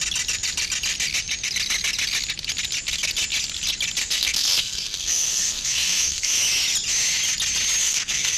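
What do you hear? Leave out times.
Recorded swiftlet lure call ('suara inap', baby swiftlet sound): a loud, dense, unbroken chatter of high twittering chirps and rapid clicks. It is the kind of call played in swiftlet houses to draw swiftlets in to roost and nest.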